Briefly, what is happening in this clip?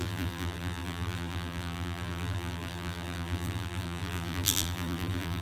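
Homemade magnet-driven crankshaft rig, turned by a small 12 V electric motor, running steadily with a low hum.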